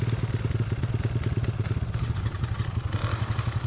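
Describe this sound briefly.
Enduro dirt bike engine running under way on a trail.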